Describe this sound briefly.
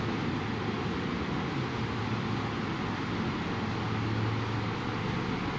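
Steady drone of factory machinery: a low hum under an even rushing noise, unchanging throughout.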